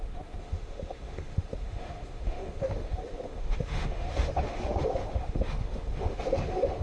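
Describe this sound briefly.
Underwater sound of sea water heard through a GoPro's waterproof housing: a steady low rumble and gurgling, with many scattered sharp clicks throughout.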